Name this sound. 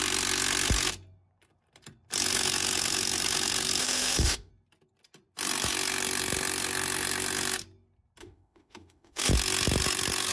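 impact wrench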